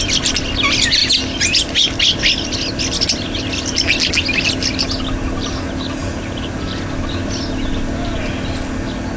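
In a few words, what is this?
birds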